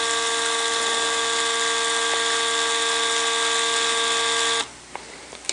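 Rollease MTDCBRF25 lithium-ion tubular roller-shade motor running, a steady whine made of several held tones, cutting off sharply about four and a half seconds in. A couple of faint clicks follow.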